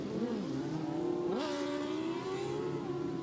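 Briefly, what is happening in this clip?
Several racing lawn mowers' engines running together as the mowers pass on a dirt track.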